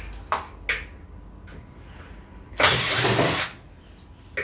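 Cordless drill/driver running in one short burst of just under a second, spinning a screw at the bottom of a washing machine's front panel, after a few light clicks.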